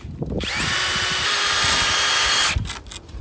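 Cordless drill boring into a pressure-treated wood frame: a brief burst, then a run of about two seconds whose whine rises and holds steady before stopping. A couple of low knocks follow near the end.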